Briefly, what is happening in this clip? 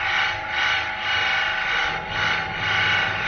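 Water-fed horizontal polishing wheel spinning with a steady hum and a few sharp clicks.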